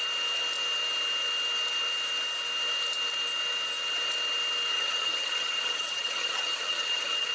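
Steady whine and hiss of running woodshop machinery, the table saw and its dust collection, holding a constant high tone with no change in load.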